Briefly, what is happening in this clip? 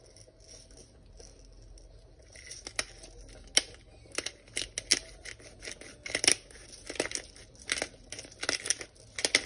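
A hand-twisted glass spice grinder grinding.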